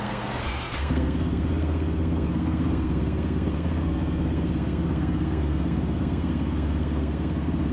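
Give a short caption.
Honda TRX450's single-cylinder four-stroke engine running.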